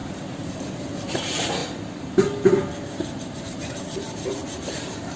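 A large kitchen knife scraping and cutting along a chicken leg, giving soft rubbing, rasping sounds, with a louder scrape about one and a half seconds in. A brief low steady tone with two sharp knocks follows about a second later.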